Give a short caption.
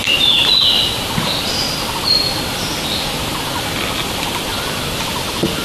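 Forest birdsong.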